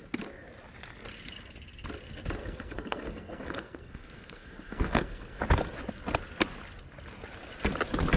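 Mountain bike riding down a dirt trail: tyres rumbling over the ground, with the bike's drivetrain and frame clicking and rattling over the bumps. The ride gets louder and rougher about seven and a half seconds in.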